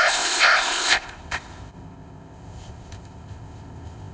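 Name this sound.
grease gun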